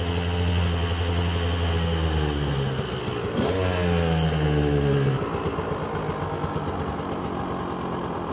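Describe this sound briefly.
Two-stroke KTM dirt bike engine idling, revved up in short throttle blips that rise and drop back to idle several times, in an underground parking garage.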